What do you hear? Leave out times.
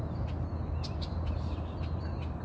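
Outdoor birdsong: many small birds chirping and calling, with some harsher crow-like calls, over a steady low rumble.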